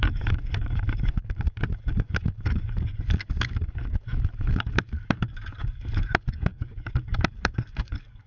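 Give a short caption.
A camera strapped to a running Irish Terrier, jostled by its strides: a fast, uneven run of thumps, knocks and clicks with rubbing and scraping as the dog moves over gravel under a porch.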